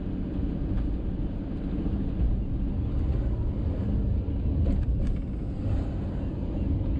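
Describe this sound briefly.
Road and engine noise of a van driving at a steady speed, heard from inside the cabin: an even low rumble.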